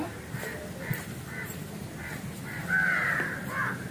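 Crows cawing: a run of short calls, with a longer, louder caw about three seconds in.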